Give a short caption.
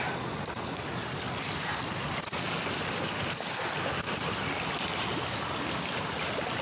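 Steady rush of a flowing stream.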